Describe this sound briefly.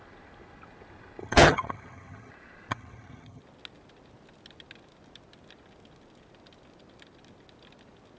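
Underwater sound on a spearfishing dive.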